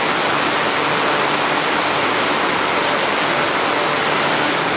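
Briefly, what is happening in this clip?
Twin turboprop engines of a Navy E-2 Hawkeye running at high power on a carrier catapult.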